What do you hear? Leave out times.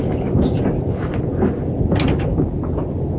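Footsteps crunching on snow and ice.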